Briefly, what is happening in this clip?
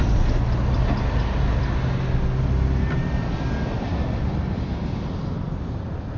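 Heavy road traffic passing close by, including an empty logging truck carrying its trailer piggybacked on its deck. There is a loud drive-by with the engine note dropping in pitch as it goes past.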